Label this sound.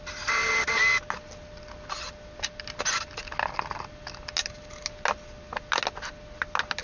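cordless drill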